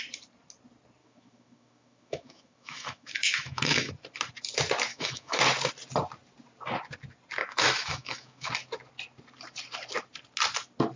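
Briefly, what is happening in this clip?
A hockey card box being torn open and its Fleer Retro packs handled: bursts of tearing and crinkling wrappers with sharp clicks of cardboard.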